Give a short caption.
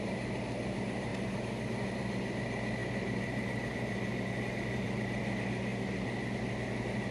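Steady machine hum under a constant hiss.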